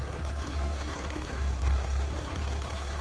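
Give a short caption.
Mercedes-Benz E-Class (W211) engine idling steadily.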